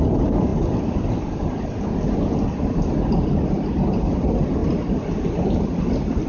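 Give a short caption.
Thunder from a strong thunderstorm over steady rain.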